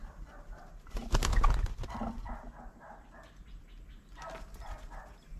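Spotted dove flapping its wings and taking off, a loud flurry of wingbeats from about one to one and a half seconds in.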